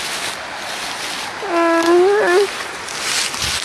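A young person's high, drawn-out wordless vocal sound about two seconds in, held steady and then wavering. Underneath it, plants rustle and feet step through dense undergrowth.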